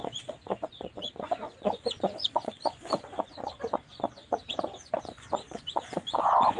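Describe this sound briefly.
Hens clucking on a nest of eggs and newly hatched chicks.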